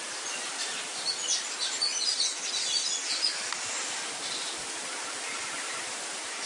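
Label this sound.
bird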